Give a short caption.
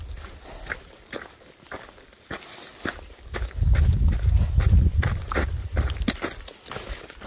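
A hiker's footsteps on a rocky dirt trail, with the tips of trekking poles clicking on the ground at a steady walking pace. Low rumbles on the microphone come and go several times.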